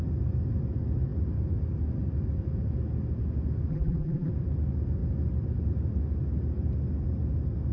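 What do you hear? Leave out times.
Airliner cabin noise in flight, heard at a window seat over the wing: a steady low rumble of engines and airflow, with a faint steady hum above it.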